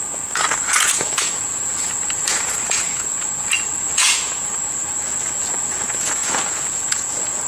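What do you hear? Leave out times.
Metallic clicks and clacks of a Hi-Point .45 ACP pistol being readied.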